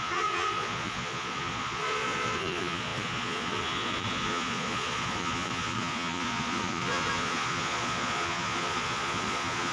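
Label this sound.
rain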